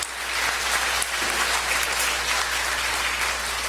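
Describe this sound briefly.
Audience applauding.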